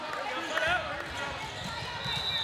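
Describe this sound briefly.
Indoor volleyball play in a large, echoing gym.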